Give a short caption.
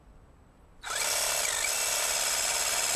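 Black & Decker reciprocating saw running and cutting through a tree branch.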